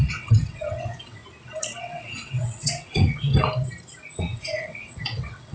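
Close-up eating sounds of a man eating with his hands: chewing, with irregular small clicks and soft taps of fingers on a plate.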